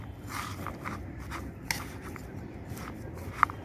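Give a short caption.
Plastic spoon stirring a bowl of sprouted pulses and grated carrot: soft scraping and rustling, with a few sharp clicks as the spoon knocks against the plastic bowl.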